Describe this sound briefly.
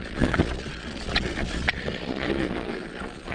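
Mountain bike riding hard down a rough, rooty dirt trail: tyres running over dirt and roots under a continuous clatter of chain and frame, broken by many sharp knocks as the bike hits bumps.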